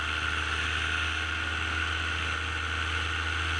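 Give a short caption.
Paramotor engine and propeller running steadily in flight, with a strong low drone and a steady rushing hiss.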